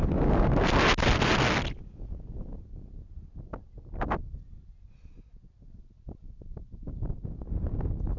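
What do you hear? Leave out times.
Wind buffeting a YI action camera's microphone as a rope jumper swings through the air on the rope.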